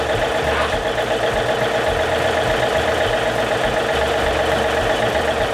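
John Deere compact tractor's Yanmar diesel engine idling steadily, just after a cold start following a winter parked.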